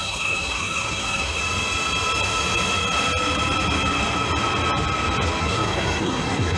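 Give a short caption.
Multiple-unit passenger train pulling away from the platform.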